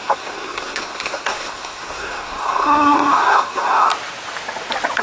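Domestic hens clucking, mostly in the second half, with a few sharp clicks in the first couple of seconds.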